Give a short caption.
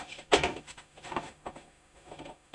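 Handling sounds of a long plastic pipe being laid and slid across a sheet of plywood.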